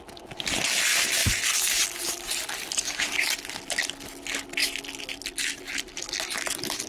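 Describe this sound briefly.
Foil hockey card pack wrappers being torn open and crumpled by hand, in repeated bursts of crinkling, with sharp clicks in between.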